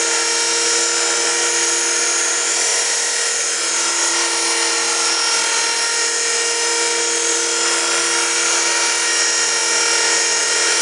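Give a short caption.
KDS 450 SV electric RC helicopter spooling up.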